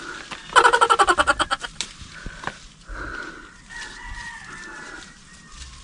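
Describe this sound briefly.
A chicken calling.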